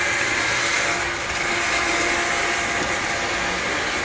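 Steady restaurant room noise: a continuous hum and hiss with a faint tone running through it partway, with no single event standing out.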